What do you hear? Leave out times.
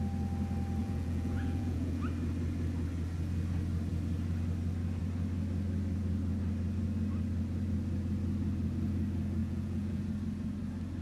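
Bugatti Chiron Super Sport 300+'s quad-turbo W16 engine idling with a steady low hum.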